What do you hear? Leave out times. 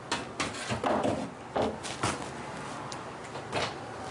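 Knocks, clacks and rattles of a wooden-framed window being pushed open and of jars and things on its sill being handled.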